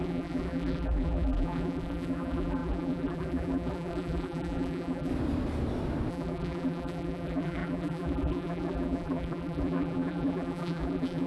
Kallang, Singapur, Lavender rd. - drone log 15/02/2013 lavender food square
food night marked, ventilation and atmosphere
(zoom h2, binaural)
Singapore